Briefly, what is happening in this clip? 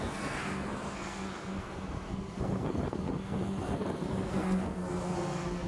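Boeing 747-400's four jet engines at takeoff thrust during the takeoff roll.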